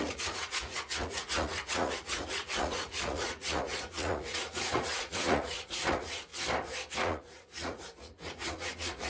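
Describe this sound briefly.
A few scattered knocks and scrapes.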